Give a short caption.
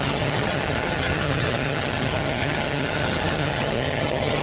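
Steady low electrical hum and hiss of a reef aquarium's running pumps and water circulation.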